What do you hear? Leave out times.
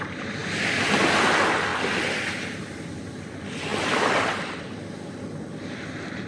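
Small waves breaking and washing up a sandy beach, five swells of surf coming and going.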